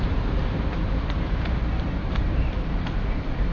竹北水圳森林公園, Zhubei City - Traffic and birds sound
in the Park entrance, sound of the birds, Running sound, Traffic sound
Hsinchu County, Zhubei City, 復興三路二段82號, 7 May